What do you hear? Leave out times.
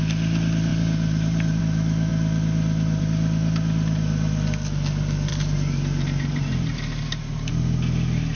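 BMW E36 engine running at idle, its speed dipping and recovering several times and settling at slightly different steady speeds in between.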